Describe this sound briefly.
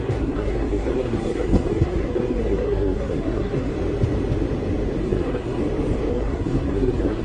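Passenger train running at speed, heard from the side of the moving coach: a steady rumble of wheels on rail, with a few sharp clicks over it.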